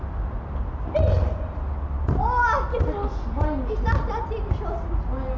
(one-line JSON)
{"title": "Bellevue Park, Bindermichl Tunnel, Linz - soccer field", "date": "2020-09-08 17:10:00", "description": "kids playing soccer\n(Sony PCM D50)", "latitude": "48.27", "longitude": "14.30", "altitude": "275", "timezone": "Europe/Vienna"}